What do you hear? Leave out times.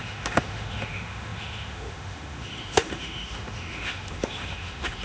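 Tennis ball struck by rackets and bouncing during a doubles point.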